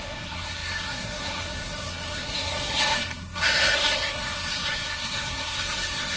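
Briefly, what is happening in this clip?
JJRC Pentium S1 RC boat's small brushed electric motor running with a high, steady whine that dips and recovers as the throttle changes.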